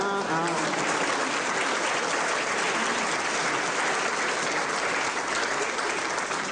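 Studio audience applauding steadily, a dense patter of many hands clapping that dies away near the end.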